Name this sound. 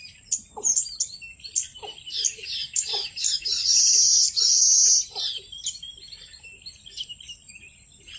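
bird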